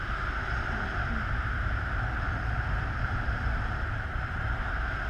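Wind rushing over an action camera's microphone in paraglider flight: a steady low rumble of buffeting with a steady hiss above it.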